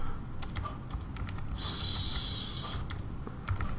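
Typing on a computer keyboard: a quick, uneven run of key clicks as a line of code is typed, with a brief hiss lasting about a second midway.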